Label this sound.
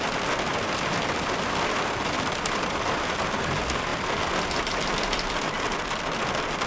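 noise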